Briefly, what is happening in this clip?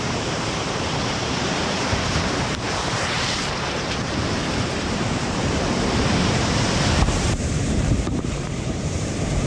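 Rushing whitewater of a grade IV–V river gorge, a dense steady wash of water noise with wind on the microphone.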